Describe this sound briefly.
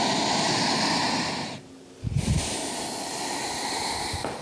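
A woman breathing deeply and audibly.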